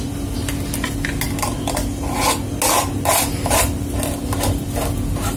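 Metal screw-top lid being set on a glass jar and twisted shut by hand: a run of faint clicks and scrapes, the loudest a cluster about two and a half to three and a half seconds in.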